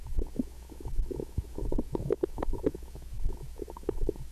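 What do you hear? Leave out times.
Human stomach and intestines gurgling and rumbling, heard close up through a stethoscope pressed to the belly: digestion sounds after a meal.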